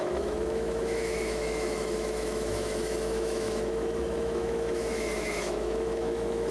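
Edison bench grinder's wire wheel coming up to speed and then running with a steady hum, with three stretches of harsh scratching as a bolt held in screw pliers is pressed against the wire brush to clean it.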